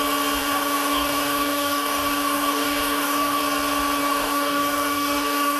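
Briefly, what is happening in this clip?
CNC milling spindle with a 1 mm cutter running at speed and cutting through a stack of double-layer PCBs, making a loud, steady whine.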